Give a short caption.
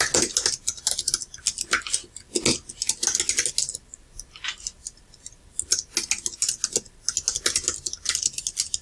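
Typing on a computer keyboard, fairly quiet: quick runs of keystrokes separated by short pauses, with a few louder single clicks between the runs.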